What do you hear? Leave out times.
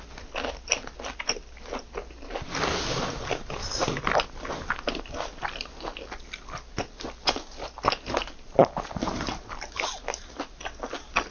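Close-up eating of a crunchy, seasoned fried snack: crisp bites and crunching with chewing in a continuous run.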